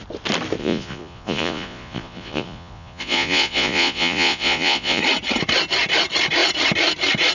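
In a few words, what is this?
hand saw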